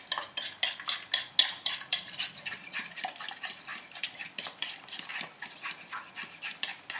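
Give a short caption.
Fork beating eggs in a ceramic plate.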